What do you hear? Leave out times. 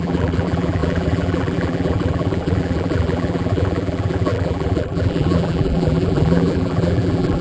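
Suzuki JR50 mini dirt bike's small two-stroke engine running as it is ridden up a dirt trail. The engine note holds fairly steady.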